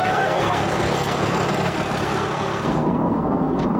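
Outdoor street noise with scattered voices as a parade passes, then, about three seconds in, the steady low road rumble inside a moving car's cabin.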